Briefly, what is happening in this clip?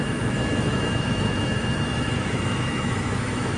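Helicopter turbine engine and main rotor running, heard from inside the cabin.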